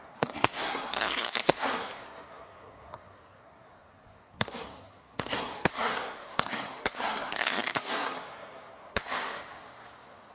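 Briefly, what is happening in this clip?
Consumer fireworks going off in quick salvos.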